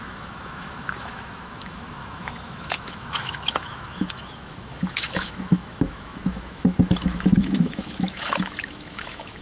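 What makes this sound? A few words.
water splashing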